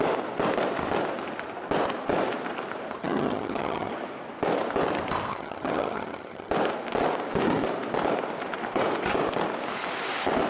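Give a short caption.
Fireworks display.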